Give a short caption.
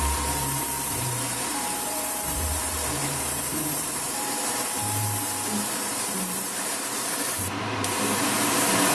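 Airbrush hissing as it sprays paint onto a test spoon.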